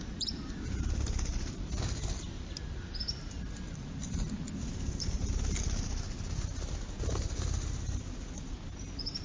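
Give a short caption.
Small birds chirping, short high calls scattered throughout, with a few louder rushing bursts.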